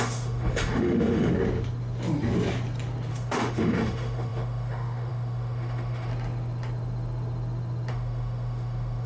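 Two sharp knocks from handling on the workbench, about three and a half seconds apart, with a brief low voice-like sound between them, over a steady low electrical hum.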